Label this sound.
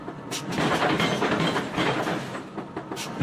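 forging hammer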